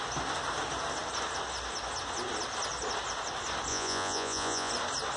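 Double-collared seedeater (coleiro) nestlings begging at the nest with a rapid run of short, high, falling peeps, about four or five a second, as the female feeds them, over a steady hiss.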